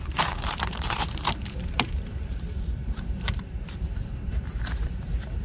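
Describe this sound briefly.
Cellophane shrink-wrap torn and crinkled off a plastic CD jewel case.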